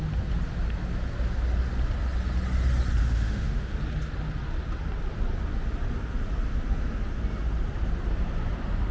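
Steady road-traffic noise of a busy city street, a low, even drone of passing vehicles with no distinct single event.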